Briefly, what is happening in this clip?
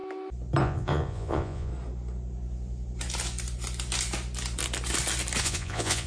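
Electric hand mixer (Bluesky) beating cake batter in a bowl.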